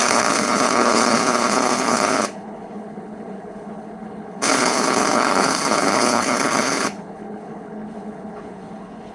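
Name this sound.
hammer, welder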